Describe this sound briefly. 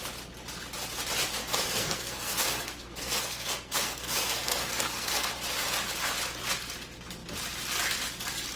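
Aluminium foil crinkling and rustling as it is folded and crimped by hand into a packet.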